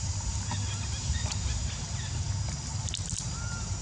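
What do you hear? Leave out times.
Outdoor ambience: a steady low rumble under a faint, steady high-pitched hum.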